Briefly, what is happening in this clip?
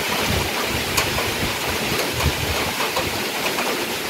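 Heavy rain shower falling steadily: an even hiss with scattered close drop ticks.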